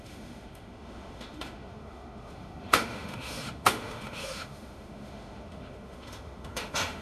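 Sharp clanks of construction work at steel scaffolding and wall formwork: two loud strikes about a second apart a little past two and a half seconds in, and a smaller double knock near the end, over a steady background hum.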